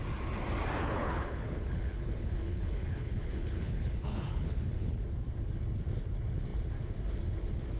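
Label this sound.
wind noise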